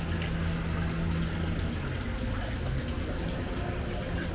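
A steady low mechanical hum with the sound of running water over it.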